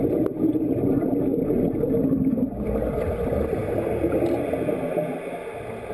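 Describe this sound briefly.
Underwater wet welding arc: the stick electrode crackling and bubbling steadily.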